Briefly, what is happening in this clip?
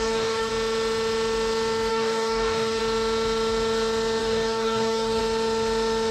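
Sandvik DE140i fully hydraulic core drill rig running with a steady whine.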